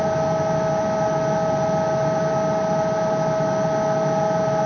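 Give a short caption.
VESDA VLP aspirating smoke detector's aspirator fan running, drawing air through its sampling pipes: a steady hum with an even hiss.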